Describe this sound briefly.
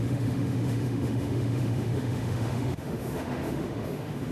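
Passenger train carriage running at speed on the rails: a loud, steady rolling rumble with rushing noise.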